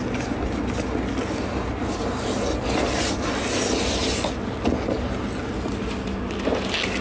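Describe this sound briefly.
A sponge pad scrubbing the inside of a toilet bowl in irregular rubbing and scraping strokes.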